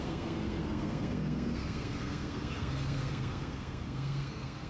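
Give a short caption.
City road traffic heard from a scooter being ridden.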